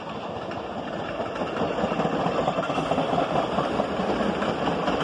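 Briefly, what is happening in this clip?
New York City subway train running along the track, its wheels and cars rumbling.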